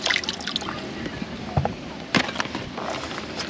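Shallow rock-pool seawater trickling and splashing as it is stirred by hand, with two sharp knocks a little after one and a half seconds in.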